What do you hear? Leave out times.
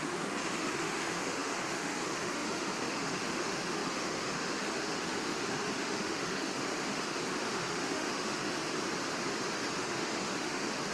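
Steady rush of river water running over rapids, an even, unbroken noise.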